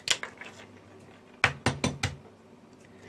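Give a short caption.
Eggs tapped against the rim of a white bowl and cracked open: a few scattered clicks.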